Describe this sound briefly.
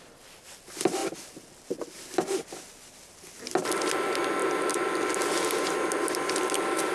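Chef's knife slicing mushrooms on a plastic cutting board: a few separate cuts and taps.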